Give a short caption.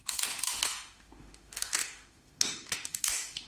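Cooked lobster shell cracking and crunching as it is bitten and pried apart by hand: a string of sharp cracks and crackling crunches at irregular intervals.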